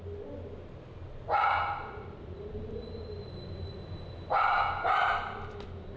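An animal calling in four drawn-out cries, the first about one and a half seconds in and three close together near the end, over a low steady hum.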